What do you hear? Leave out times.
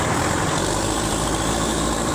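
Caterpillar 944A wheel loader's diesel engine running under work.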